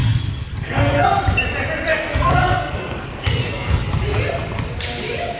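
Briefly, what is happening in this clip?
Volleyball play on a hardwood gym court: repeated sharp smacks of the ball off players' hands and forearms and bounces on the floor, among the players' calls and chatter, echoing in the large hall.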